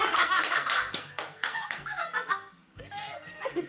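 A group laughing hard with a burst of hand claps through the first two seconds, then the laughter dies down and picks up again near the end.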